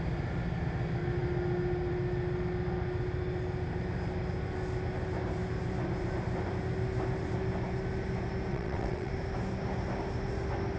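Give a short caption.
Interior running sound of a Sotetsu New 7000 series electric train heard from above its GTO-VVVF inverter: steady wheel and rail rumble.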